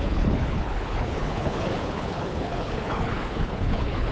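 Sea swell surging and breaking in white foam against a rock ledge, with wind buffeting the microphone as a steady low rumble.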